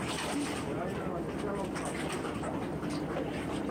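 A distant small boat's engine running steadily over the open-air sea ambience, with short bird calls now and then.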